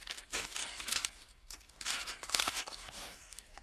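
Foil-lined food pouch being torn open and pulled apart, with a run of irregular crinkles and crackles from the stiff foil.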